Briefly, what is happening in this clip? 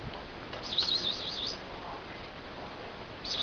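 A small bird chirping.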